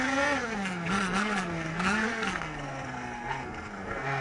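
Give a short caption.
Small 23cc two-stroke petrol engine of a large-scale radio-controlled car, picked up by the camera riding on the car. The revs climb and drop again and again as it drives.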